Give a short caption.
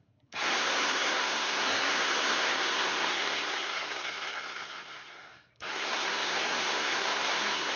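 Ozito JSG 442VK variable-speed jigsaw running with no workpiece, test-running its modified blade holder.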